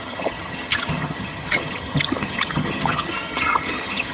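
Three sharp clicks, a little under a second apart, over faint bird chirps and a steady high-pitched tone.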